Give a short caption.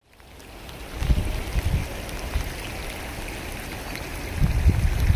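Wet, windy outdoor ambience: a steady hiss of rain and water, with gusts of wind rumbling on the microphone.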